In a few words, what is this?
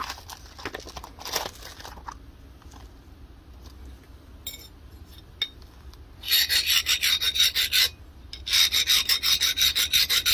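file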